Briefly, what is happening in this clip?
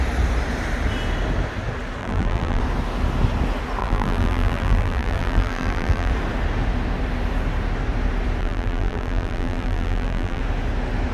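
Steady city traffic noise with a deep rumble and a constant low hum.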